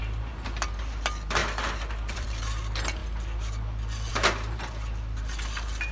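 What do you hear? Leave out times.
Bricklaying: steel trowels scraping and tapping on bricks and mortar, with a few sharp clinks.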